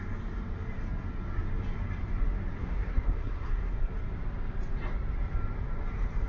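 Steady low rumble of a Hino coach's engine and road noise, heard from inside the cabin while cruising at highway speed, with a single light click about four and a half seconds in.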